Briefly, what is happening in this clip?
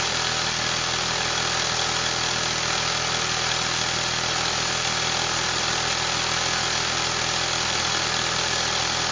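Industrial sewing machine running: a steady mechanical hum.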